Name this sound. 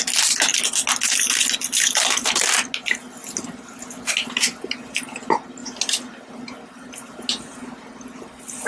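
candy wrapper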